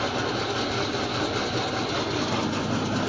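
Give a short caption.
Electric-motor-driven drum wood chipper with two rotating knives, running steadily at speed.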